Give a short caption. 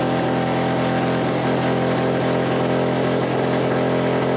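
Ford Ranger pickup's engine running steadily at high speed in third gear, kept alive on aerosol spray paint and brake cleaner sprayed into its intake.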